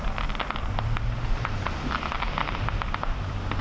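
Distant fireworks, firecrackers popping and crackling in many quick, irregular cracks over a steady low rumble.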